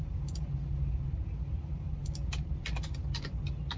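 Typing on a computer keyboard: irregular key clicks, few at first and coming faster in the second half, over a steady low hum.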